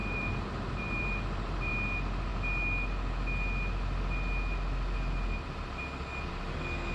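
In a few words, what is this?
reversing alarm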